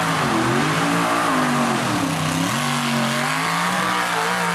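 Mud bog truck's engine revving hard, its speed rising and falling several times as the big tires churn through deep mud.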